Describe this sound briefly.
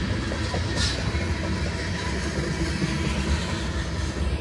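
Loaded crude-oil tank cars of a heavy freight train rolling past close by: a steady rumble of steel wheels on rail with clickety-clack over the rail joints.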